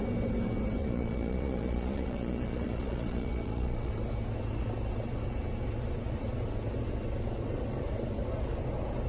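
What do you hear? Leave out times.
Steady helicopter engine and rotor noise heard from on board.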